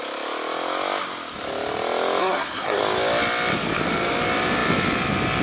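Husqvarna 701 single-cylinder four-stroke motorcycle with an aftermarket Remus exhaust pulling away hard: the engine note climbs quickly, drops at an upshift about a second in, climbs again, drops at a second upshift near the middle, then carries on at a steadier pitch. The revs rise fast in each gear because a smaller front sprocket has shortened the gearing. Wind rush on the microphone builds as speed rises.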